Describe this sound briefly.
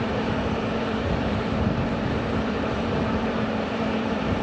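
Steady drone of an engine or machine running, with a constant low hum under a rushing noise that does not change in pitch or level.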